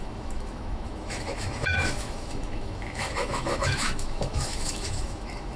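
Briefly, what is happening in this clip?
Knife cutting and scraping along a sea bass's backbone on a wooden cutting board while filleting: soft, irregular scrapes and rubs.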